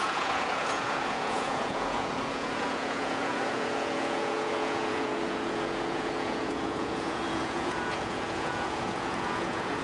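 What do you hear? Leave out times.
Outdoor street noise: a crowd's background voices over road traffic.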